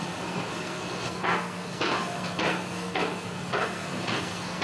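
A series of sharp knocks, about two a second, starting about a second in, over a steady low hum.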